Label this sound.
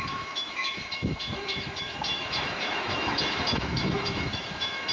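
passenger train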